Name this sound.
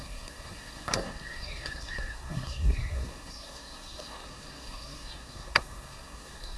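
insect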